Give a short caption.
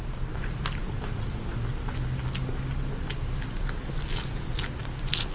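Someone biting into and chewing a lettuce-leaf wrap close to the microphone.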